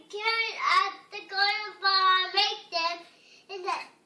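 A young boy singing in a high voice: a few short sung phrases with one longer held note in the middle.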